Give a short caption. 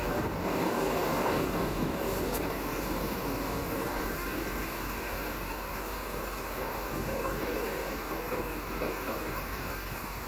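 Loaded freight hopper cars rolling slowly past, a steady noise of wheels on rail.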